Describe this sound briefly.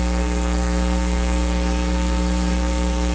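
Steady electrical mains hum and buzz, a stack of unchanging tones with a hiss over them; no ring or crowd sounds stand out.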